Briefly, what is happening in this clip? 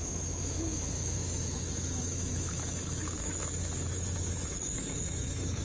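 Crickets chirring in a steady, continuous high-pitched night chorus, over a steady low hum, with a few faint small clicks.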